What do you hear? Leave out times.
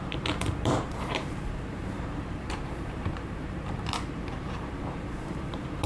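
Plastic LEGO bricks clicking as they are picked up, set down on a table and pressed together by hand: irregular sharp clicks.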